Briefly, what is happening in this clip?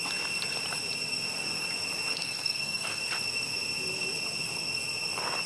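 A steady, unbroken high-pitched insect drone, with a few faint scattered clicks and rustles.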